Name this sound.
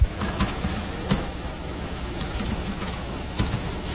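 keyboard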